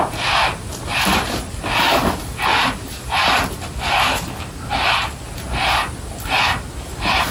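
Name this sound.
hand rubbing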